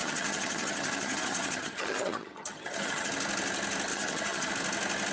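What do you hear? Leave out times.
HighTex BAS-326G direct-drive programmable pattern sewer stitching a zigzag pattern into safety-belt webbing, running fast and steady with two short pauses. Before it starts there are a few sharp clicks as the webbing is set under the clamp.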